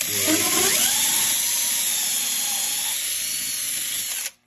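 Cordless drill driving a hole saw through a ceiling tile. The motor's whine rises as it spins up, holds steady for about four seconds, then cuts off suddenly.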